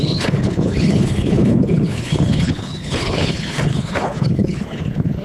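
Radio-controlled monster trucks racing on dirt. Their electric motors whine, rising and falling in pitch several times, with scattered knocks as the trucks bounce and land over ramps, over a steady low rumble.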